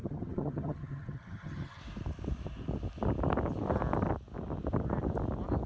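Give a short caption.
Wind buffeting a phone microphone in loud, uneven gusts.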